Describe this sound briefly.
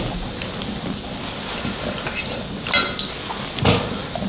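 Irregular light taps, clicks and wet handling noises from raw, plucked quails being arranged and patted dry on a towel-covered table.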